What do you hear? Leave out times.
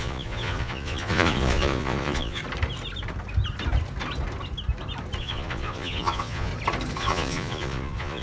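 Quail and a baby chick in a wire-mesh cage: many short, high chirps go on throughout, with a few sharp clicks among them.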